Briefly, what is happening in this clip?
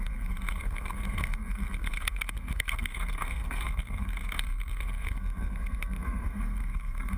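Mountain bike rolling fast down a gravel track: steady wind rumble on the microphone mixed with the tyres on loose stones and the bike rattling, at an even level throughout.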